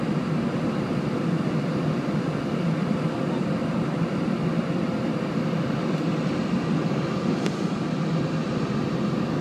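Steady cabin noise of an Airbus A320 in flight, heard from a window seat over the wing: an even rumble of the engines and rushing air, with a faint click about three-quarters of the way through.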